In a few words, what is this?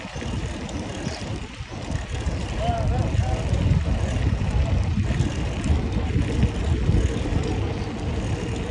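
bicycle ride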